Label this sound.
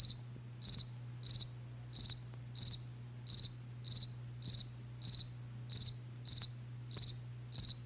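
cricket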